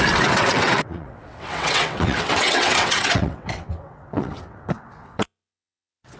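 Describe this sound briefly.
Cordless impact driver hammering out the floor bolts of an aluminium truck toolbox.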